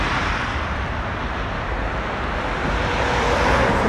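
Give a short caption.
Road traffic on a multi-lane road: a steady hiss of tyres and engines, swelling several times as cars and lorries pass and fading again.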